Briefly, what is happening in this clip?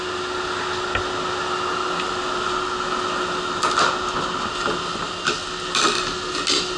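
A stopped electric train hums steadily with its doors open.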